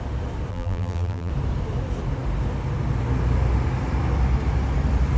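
Steady urban street traffic noise, a low rumble, growing a little louder about three seconds in.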